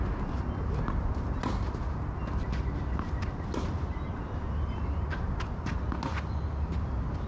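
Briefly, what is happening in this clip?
Tennis racquets hitting the ball back and forth in a baseline rally.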